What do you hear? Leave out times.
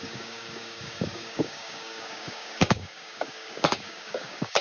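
Pneumatic F30 brad nailer firing brads into pine birdhouse trim: six sharp shots at uneven intervals, over a low steady hum.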